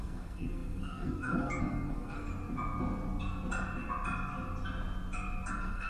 coat rack, ambient, xylophone-like sounds
Tallinn, Estonia, 20 April